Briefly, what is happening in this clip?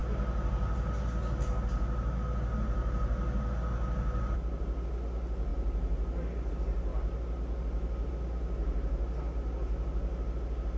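Steady low hum inside the cabin of a parked BYD K9 battery-electric bus, from its running on-board equipment.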